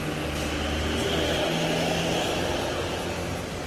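Steady mechanical running noise with a low hum, swelling louder for a couple of seconds about half a second in.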